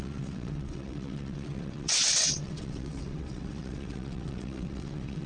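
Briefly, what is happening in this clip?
Steady low rumble of a car driving, heard from inside the car.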